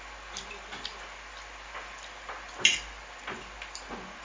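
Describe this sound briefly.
Close-up eating sounds of someone chewing sticky steamed rice cakes (puto kutsinta): soft wet mouth noises and scattered small clicks.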